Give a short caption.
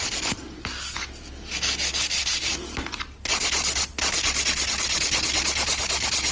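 Hand nail file rubbing back and forth on a gel nail in quick, even strokes, shaping and smoothing it. The filing comes in three runs with short pauses between, the last the longest.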